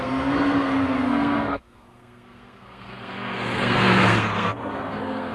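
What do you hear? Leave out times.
Two motorcycles racing off from a standing start, their engines revving hard, with the pitch climbing and dropping again and again through the gears. Several louder, rushing surges come in along the way.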